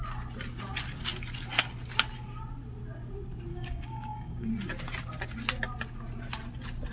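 Pet rats rummaging in a potted lettuce plant: faint, scattered crisp snaps and crackles of lettuce leaves, the sharpest ones about two seconds in and again just past halfway.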